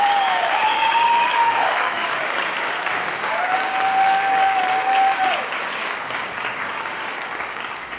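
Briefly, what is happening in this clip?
Audience applauding, with two long cheering calls rising above the clapping.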